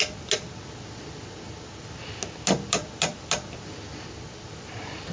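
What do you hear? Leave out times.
Rotary decade switches on an Eico 1171 resistance decade box clicking through their detents as the knobs are turned.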